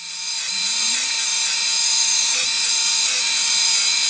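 Surface grinder's abrasive wheel grinding a steel block on a light finishing pass: a steady, hissing grind that builds over the first second or two as the wheel bites, then holds.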